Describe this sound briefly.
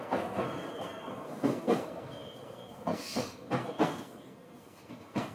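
Ueda Electric Railway train heard from on board while running: a steady rumble of wheels on rail.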